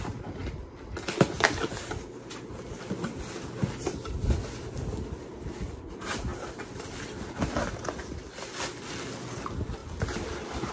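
Packaging being handled and opened: irregular rustling and crinkling with scattered knocks, a couple of sharper knocks about one and a half seconds in.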